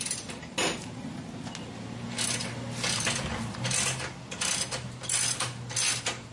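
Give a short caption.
Hand tools working on the 14 mm shock absorber mounting bolts of a utility vehicle.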